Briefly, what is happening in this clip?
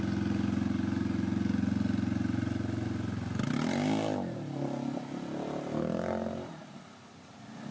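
Arctic Cat ATV engine running hard and steady close by.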